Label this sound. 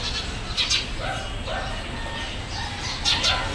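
bird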